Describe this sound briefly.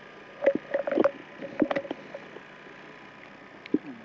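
Scattered clicks and rustling of helmets and harness gear being handled inside a rally car's cabin, over a steady low hum.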